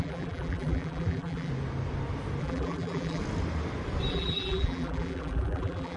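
Steady low rumbling background noise, with a brief faint high tone about four seconds in.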